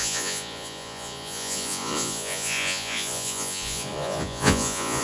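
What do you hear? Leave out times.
Kitchen sink sprayer spraying water onto plant leaves in a stainless steel sink, a steady hiss.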